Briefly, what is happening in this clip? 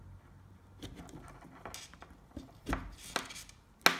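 Handling noise of a hard-case LiPo battery pack and its charge leads: scattered taps, rubbing and clicks as the bullet plugs are pushed into the pack's terminals.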